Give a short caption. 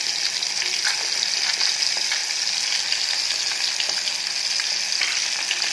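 Coated tilapia (jilebi fish) pieces shallow-frying in hot oil in a steel pan: a steady sizzle with faint, scattered small crackles.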